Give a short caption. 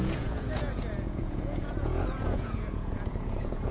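Trials motorcycle engine running as the bike picks its way over rocks, with scattered knocks. Voices talk in the background throughout.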